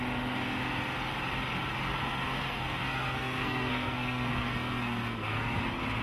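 Mercedes-Benz four-wheel-drive truck's engine running steadily as the truck drives, heard from inside the cab, with a steady hum under road noise.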